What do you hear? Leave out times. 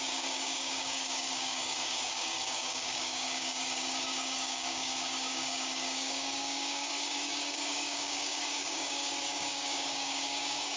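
Old German-made electric drill, clamped upright in a vise, running steadily as it spins an aluminium disc that is being hand-sanded to a shine. A constant motor hum over a strong hiss, its pitch dipping slightly now and then as the sanding bears on the disc.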